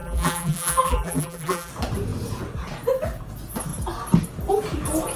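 Pet dogs whining in many short whimpers that rise and fall in pitch, mixed with brief knocks and scuffles, as they excitedly greet their owner and jump up on her.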